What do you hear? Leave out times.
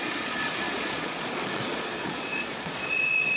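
Passenger train of České dráhy coaches rolling slowly along the platform as it pulls into the station.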